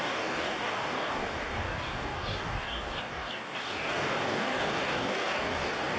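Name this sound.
waves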